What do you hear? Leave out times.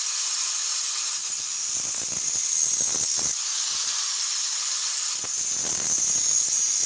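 Electric angle grinder running with a steady high whine.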